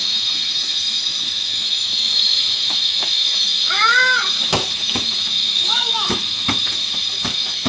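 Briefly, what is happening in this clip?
Toddlers' short wordless squeals and calls, each rising and falling in pitch, with scattered knocks of a ball and small feet on the tiled floor.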